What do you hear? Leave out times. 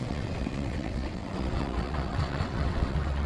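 Loaded freight train of flatcars and covered hoppers rolling past close by: a steady rumble with wheels clicking over rail joints.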